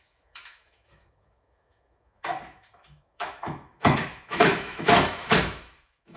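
Cordless drill driver run in short bursts, a couple of quick ones at first and then a longer run of them from about two and a half seconds in, turning the adjustment screws of a kitchen cabinet door hinge that has been making the door bind.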